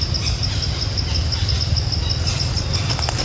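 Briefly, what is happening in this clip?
A steady, finely pulsing high insect trill, over a low rumble.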